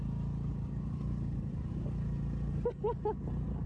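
Motor scooter engine running steadily, with three short voice-like calls about three seconds in.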